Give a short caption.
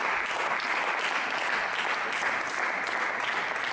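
Audience applauding steadily after the point is won, a dense patter of many hands clapping in a hall.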